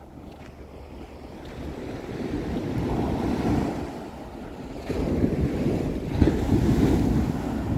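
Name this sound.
ocean waves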